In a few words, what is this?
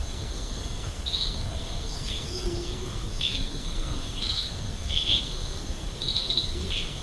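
wildlife chirping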